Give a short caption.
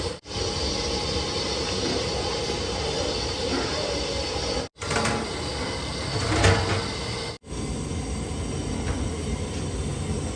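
Steady roar of a large gas burner, with a metal paddle scraping and knocking in a big aluminium biryani pot. The roar cuts out briefly several times.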